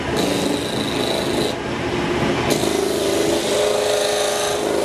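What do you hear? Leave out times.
Belt-driven disc sander running with a steady hum, while pieces of wood are pressed against its abrasive disc, giving a continuous rasping grind that varies as the pressure on the wood changes.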